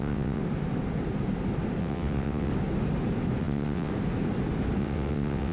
seedorf: ehemaliges schulhaus - the city, the country & me: in front of former school house
during storm
the city, the country & me: march 8, 2013
8 March, 01:23